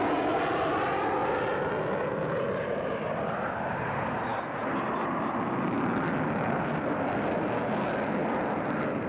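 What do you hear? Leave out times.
Jet noise from an F-14 Tomcat's twin engines during a low display pass, steady and loud.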